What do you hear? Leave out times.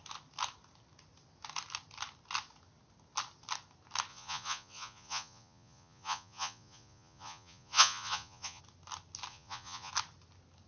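A Rubik's Cube's plastic layers being twisted by hand during a solve.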